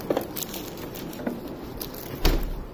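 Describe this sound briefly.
Food being taken out of a refrigerator and handled.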